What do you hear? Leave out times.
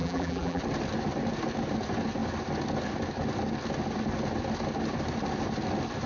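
Heavy rain hitting a car's roof and window glass, heard from inside the car: a dense, steady patter with a low steady hum underneath.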